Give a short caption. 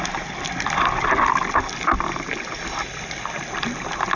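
Scuba diver's regulator breathing underwater, heard through a GoPro's underwater housing.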